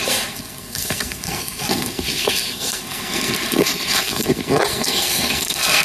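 A tortoise biting and chewing green leaves, heard as irregular small crunches and tearing clicks, the loudest about four and a half seconds in.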